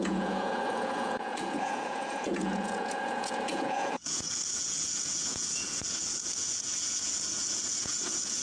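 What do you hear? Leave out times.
A thread-rolling machine running as its two grooved dies roll a thread onto a steel rod.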